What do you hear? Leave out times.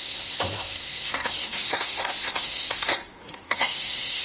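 Steel pressure cooker on a gas stove venting steam with a loud hiss.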